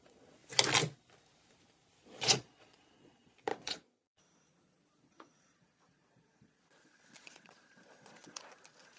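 Hands squeezing and pulling thick slime: three loud wet squelches in the first four seconds, then quieter sticky crackling as a second slime is pressed, stretched and folded.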